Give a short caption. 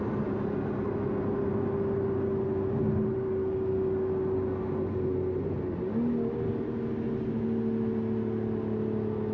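Lotus Emira's supercharged 3.5-litre V6 heard from inside the cabin as the car slows from high speed.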